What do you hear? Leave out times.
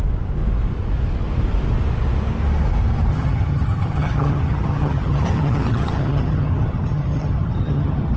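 City street noise heard from a moving bicycle: a constant low rumble of wind on the microphone under passing motor traffic, with a few short sharp clicks.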